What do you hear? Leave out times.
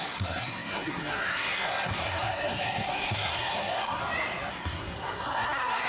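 Indoor volleyball rally in a gym's echo: the ball thuds off players' arms and hands several times, sneakers squeak on the hardwood floor, and players and spectators call out.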